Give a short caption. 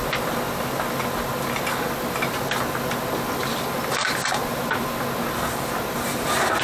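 Workshop handling noises.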